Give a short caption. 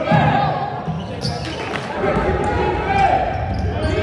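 Live basketball game sound in a gym: indistinct voices of players and spectators, with a basketball bouncing on the hardwood court.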